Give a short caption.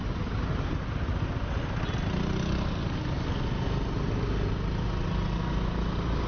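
Steady road traffic noise with vehicle engines running.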